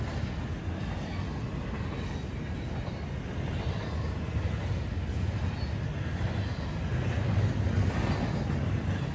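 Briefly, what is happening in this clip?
Florida East Coast freight train's intermodal cars rolling past close by.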